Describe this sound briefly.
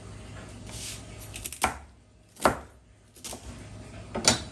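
Santoku knife chopping celery on a wooden cutting board.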